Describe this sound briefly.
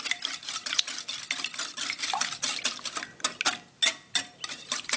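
Stainless wire whisk beating raw eggs in a glass mixing bowl.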